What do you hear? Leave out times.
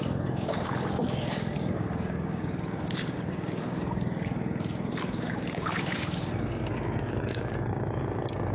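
Small boat's engine running steadily, with water trickling and a few sharp clicks along the way.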